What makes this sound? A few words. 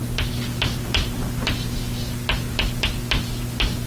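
chalk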